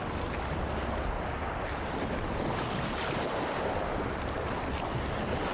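Small sea waves washing up and running back over a sandy, shelly beach at the water's edge, with wind on the microphone.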